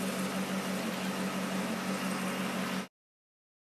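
A steady mechanical hum with a low tone under a background of noise. It cuts off abruptly about two and a half seconds in.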